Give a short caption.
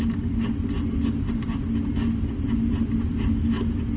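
A steady low hum runs underneath throughout.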